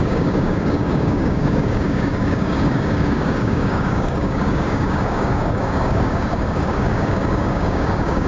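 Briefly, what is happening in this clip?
Freight train cars rolling past at close range: a steady, loud noise of steel wheels running on the rails.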